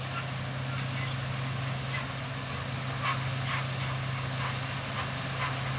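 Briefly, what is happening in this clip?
Steady diesel engine hum from a John Deere 6145R tractor pulling a Top Air twin-row onion harvester, with a truck engine running alongside. Over it, a constant clatter from the harvester as it lifts and elevates onions, with scattered sharp clicks.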